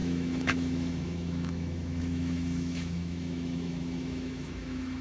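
A motor vehicle's engine running with a steady low hum that fades slightly, and one short click just under a second in.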